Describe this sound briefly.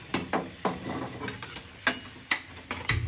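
A puri deep-frying in hot oil in a kadhai, sizzling steadily, while a metal spoon clicks and scrapes against the pan in two spells.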